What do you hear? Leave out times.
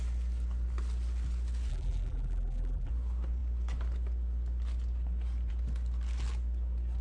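Clear plastic shrink wrap being torn and crinkled off a sealed trading-card box, in scattered crackles.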